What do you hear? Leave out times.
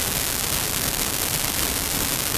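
Steady even hiss with a faint low hum underneath.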